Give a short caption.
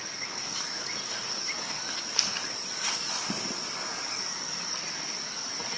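Steady high-pitched insect drone from a chorus of insects in the woods, with scattered sharp clicks and dry-leaf crackles now and then as the macaques shift on the leaf litter.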